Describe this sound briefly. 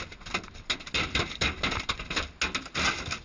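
Irregular knocks and slaps on a metal boat deck as a freshly caught halibut flops against it, some hits in quick clusters.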